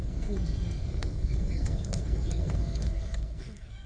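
Open wood fire of sticks and branches crackling, with scattered sharp pops, over a low steady rumble; it gets quieter near the end.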